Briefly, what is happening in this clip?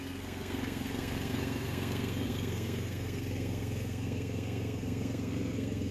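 A small ATV engine idling steadily.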